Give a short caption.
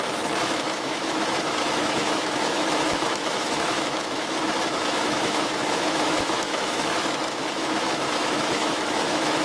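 Recorded hail falling: a steady, even patter of hailstones.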